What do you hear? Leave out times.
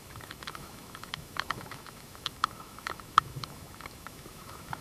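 Water drops tapping close to the microphone.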